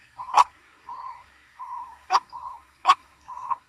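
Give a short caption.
White-breasted waterhen calling.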